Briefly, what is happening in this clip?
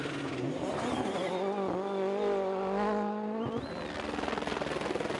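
Rally car engines revving hard as cars pass one after another on gravel stages, the pitch climbing and dropping through gear changes.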